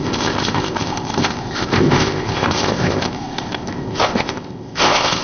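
Hands rummaging through a dumpster full of discarded packaged food: plastic wrappers and packaging crackle and crinkle, with scattered clicks and knocks as items are shifted, and a louder burst of rustling near the end.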